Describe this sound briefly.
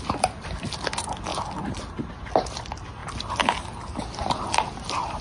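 Staffordshire bull terrier chewing a raw pork trotter: continuous gnawing broken by sharp, irregular crunches as its teeth work on the bone and skin.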